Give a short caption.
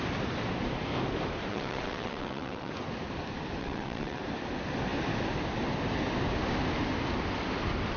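Ocean surf breaking and washing over a rocky shore, swelling and easing, with wind buffeting the microphone.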